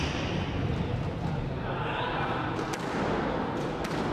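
Squash ball hit back and forth in a rally: a few sharp cracks of racket on ball and ball on wall, spaced a second or more apart, two of them in quick succession, over steady background noise.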